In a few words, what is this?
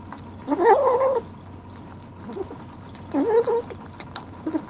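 kitten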